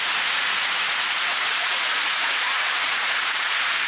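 Outdoor fountain pool with rows of spray jets and a small stone cascade, water splashing down into the pool in a loud, steady rush.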